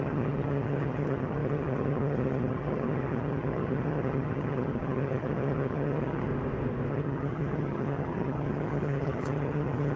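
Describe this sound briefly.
Inside a moving car's cabin: steady engine hum and tyre and road noise while driving at a constant speed.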